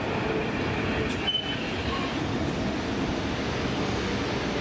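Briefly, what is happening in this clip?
A heritage passenger train rolling slowly past, its carriage wheels rumbling steadily over the track.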